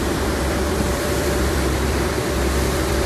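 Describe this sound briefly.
Pilot boat's engines running steadily under way as a low, continuous drone, with water rushing past the hull.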